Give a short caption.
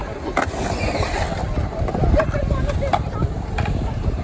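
Skateboard wheels rolling on a concrete bowl, a steady low rumble broken by a few sharp clacks of the board. Voices of a crowd of onlookers chatter in the background.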